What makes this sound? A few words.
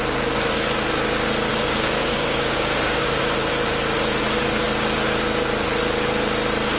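lawn mower engine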